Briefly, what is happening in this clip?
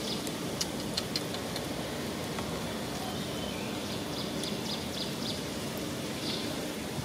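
Outdoor ambience.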